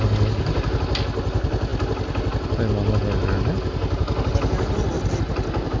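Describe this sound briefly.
A small engine idling steadily, its low rumble pulsing rapidly and evenly.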